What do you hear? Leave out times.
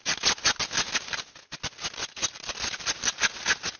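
Protective plastic film being peeled off a clear acrylic (Plexiglass) sheet and crumpled by hand: irregular crackling and crinkling in quick clusters with short pauses.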